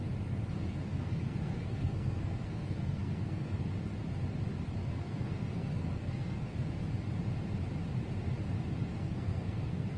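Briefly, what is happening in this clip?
Steady cabin noise of a Boeing 747-8i airliner in cruise at about 36,000 ft: an even, low rush of engines and airflow heard from a passenger seat inside the cabin.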